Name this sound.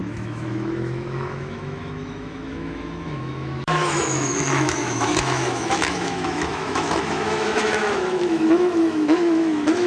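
engine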